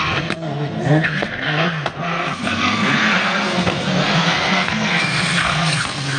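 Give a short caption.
Peugeot 206 WRC rally car's turbocharged four-cylinder engine revving hard, rising and falling through quick gear changes, with sharp cracks in between and tyres skidding on tarmac.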